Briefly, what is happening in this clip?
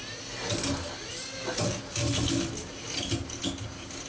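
Electric motor of a homemade pendulum-control rig whirring and clattering as it drives the pendulum under feedback control, with many irregular clicks and knocks from the mechanism.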